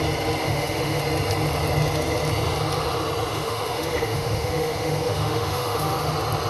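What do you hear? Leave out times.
A steady mechanical drone.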